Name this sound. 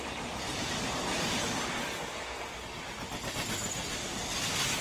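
train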